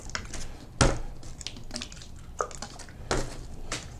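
Scattered clicks and knocks of plastic cups and a stir stick as acrylic pouring paint is mixed in a plastic cup, the two loudest knocks about a second in and a little past three seconds.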